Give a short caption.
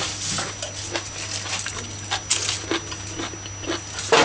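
Someone eating.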